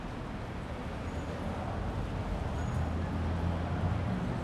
neoscenes: walk to Parliament Station